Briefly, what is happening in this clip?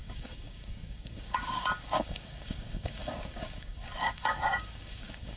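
Metal camp cookware clinking: several sharp clinks with a short metallic ring.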